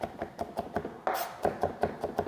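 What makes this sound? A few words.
knife chopping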